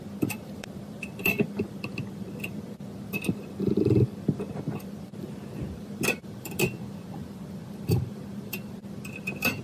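Hex key turning small screws in a metal fan guard: scattered sharp metallic clicks and ticks, a second or two apart, with a brief soft rubbing noise about three seconds in.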